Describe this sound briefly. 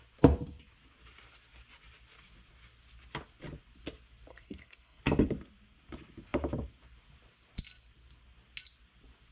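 Bench work on a small-engine carburetor.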